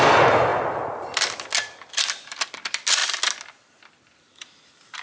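The echo of a Type 99 Arisaka bolt-action rifle's shot dies away over the first second. Then a quick run of metallic clicks and clacks follows as the bolt is worked to eject the spent case and chamber the next round, with a few faint ticks near the end.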